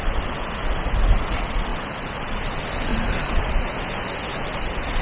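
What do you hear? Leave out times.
Wind blowing across the microphone: a low rush that rises and falls in gusts.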